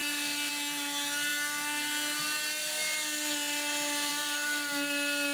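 Oscillating multi-tool running steadily at one high-pitched whine as its blade cuts along the top edge of a baseboard, throwing up dust.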